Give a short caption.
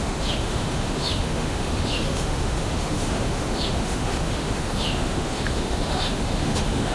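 Young chicks peeping.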